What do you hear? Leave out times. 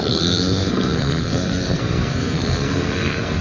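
A vehicle engine running close by, its pitch rising and falling over a low rumble.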